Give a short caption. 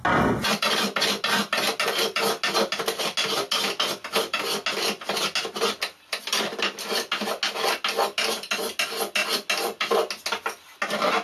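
Hand plane and edge tools shaving a wooden canoe paddle in rapid, repeated scraping strokes, sped up threefold.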